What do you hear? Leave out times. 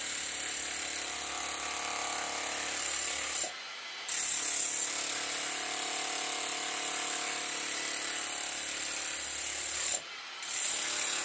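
Milwaukee K545S SDS-max breaker driving a chisel bit into a packed earth and stone floor, with two short pauses.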